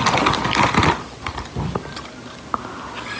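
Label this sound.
chip bag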